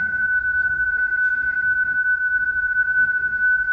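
PSK31 transmit audio from FLDigi, heard through the Icom IC-705's monitor while a CQ call is sent: one steady high tone at about 1.5 kHz.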